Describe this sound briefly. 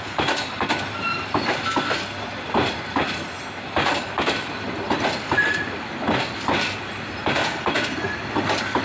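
Passenger train coaches rolling past close by, the wheels clacking rhythmically over the rail joints.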